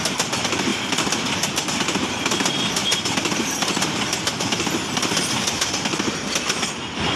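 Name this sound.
train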